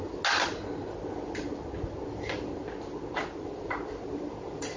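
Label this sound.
wrench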